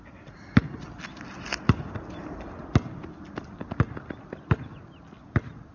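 A basketball being dribbled, sharp bounces about once a second.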